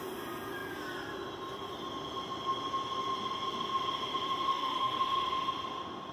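CPTM Series 2500 electric train running past, its wheels squealing in one steady high tone that grows louder through the middle and eases near the end, over the low rumble of the cars.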